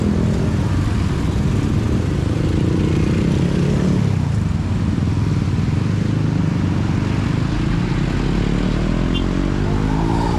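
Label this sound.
crossing alarm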